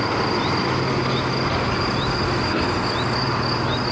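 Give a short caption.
Crickets trilling steadily in one high, finely pulsing line, over a low rumble and hiss.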